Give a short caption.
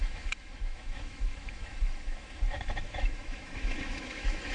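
Sea water surging and washing around shoreline rocks, with wind buffeting the microphone as a constant low rumble.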